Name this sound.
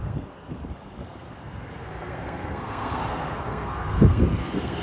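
wind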